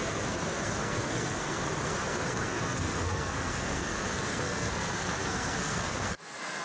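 Water rushing through the start chute of a fibreglass water slide, loud and close as the rider sets off into the tube. Near the end it cuts off abruptly, leaving a quieter steady background.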